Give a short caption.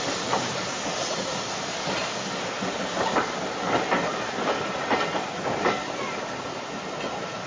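Steam train.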